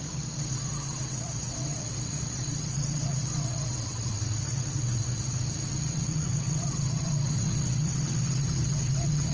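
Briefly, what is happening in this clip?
Steady high-pitched insect chorus trilling without a break.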